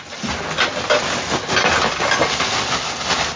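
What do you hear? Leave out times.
Clear plastic wrapping crinkling and rustling as it is pulled off a folded plastic baby bassinet frame, with scattered light clicks of the frame's parts. It begins with a sharp knock.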